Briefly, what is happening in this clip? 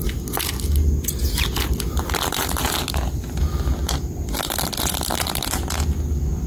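Plastic candy wrappers crinkling and rustling as hands sort through a pile of wrapped sweets and plastic surprise eggs, in several short bursts with quieter pauses between.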